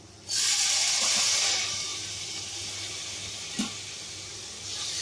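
Curd hitting a hot tomato-onion masala in oil and sizzling: a sudden loud sizzle about half a second in that eases into a steady sizzle. A single light knock near the middle.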